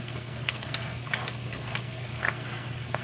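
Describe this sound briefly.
Cracked Dungeness crab pieces sizzling steadily in hot oil and sauce in a nonstick frying pan. A wooden spoon stirs them, with scattered clicks and knocks of spoon and shell against the pan over a steady low hum.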